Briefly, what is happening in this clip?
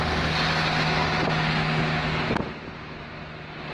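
Engine and road noise heard from inside a moving vehicle on a highway: a steady low engine hum under a wash of tyre and wind noise.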